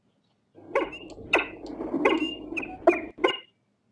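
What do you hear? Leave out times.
Peregrine falcon in a gravel nest box: a few faint ticks.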